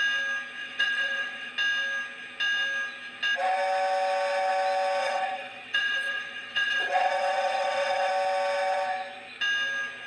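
Lionel LionChief Hogwarts Express model steam locomotive's onboard sound system: a locomotive bell ringing at a stroke a little under once a second, broken by two long steam-whistle blasts, each just under two seconds, about four and seven seconds in.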